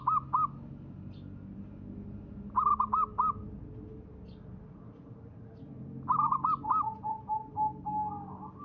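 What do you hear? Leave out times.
Zebra dove (perkutut) cooing.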